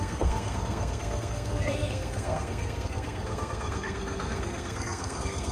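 Steady low rumble of traffic on the adjacent highway, with faint voices in the background and a single light click about half a second in.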